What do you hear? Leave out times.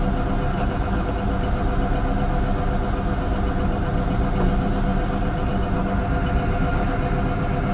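Old English pillar drill running at high speed during centre drilling: a steady machine whine made of several held tones.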